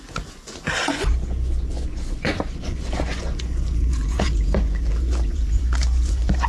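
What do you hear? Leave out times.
Scattered sharp knocks and clicks over a steady low rumble.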